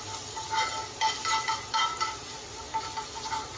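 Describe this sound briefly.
Garlic-ginger paste sizzling in oil in a nonstick frying pan, with a steel spoon scraping and clicking against the pan as it is stirred.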